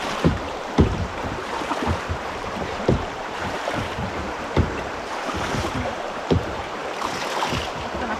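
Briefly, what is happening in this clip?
Whitewater of a small river rapid rushing steadily past the kayaks, swelling in a few brief hissing surges. Scattered short low knocks and thumps run through it.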